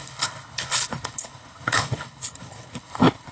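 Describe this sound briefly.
Light clicks and rattles from a Fluke 12 multimeter and its test leads being handled on the bench.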